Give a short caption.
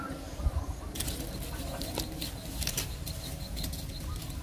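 Irregular rustling and clicking over a steady low rumble, with a rooster's crow trailing off just as it begins.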